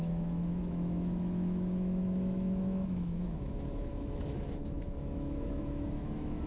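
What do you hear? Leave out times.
Rally car engine heard from inside the cabin at full stage pace, its pitch climbing through the gears and dropping on gear changes and lifts, with sharp ticks and rattles of gravel striking the car.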